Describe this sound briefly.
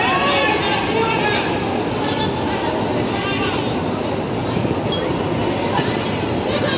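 Stadium ambience during a women's football match: a steady crowd murmur with players' shouts and calls from the pitch rising through it.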